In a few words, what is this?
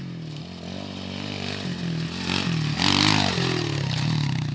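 motorcycle engine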